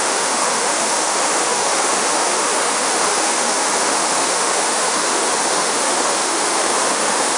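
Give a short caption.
Tall waterfall pouring down a rock face into a pool: a steady, even rush of water that does not change.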